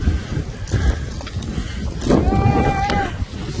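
Low rumble of wind on the microphone while skiing downhill, with a drawn-out high-pitched vocal squeal of about a second midway through and a short shout of 'whoa' at the end.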